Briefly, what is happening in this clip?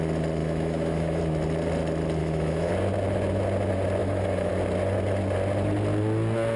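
Onboard sound of a radio-controlled Extra 260 model plane's motor and propeller running at a steady high throttle.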